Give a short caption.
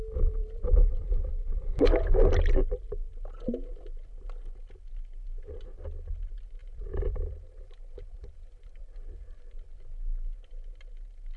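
Underwater spearfishing sounds.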